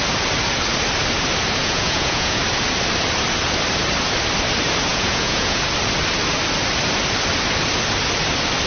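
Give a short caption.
Steady white noise: an even, unchanging hiss, brightest in the high end, made to lull a newborn to sleep.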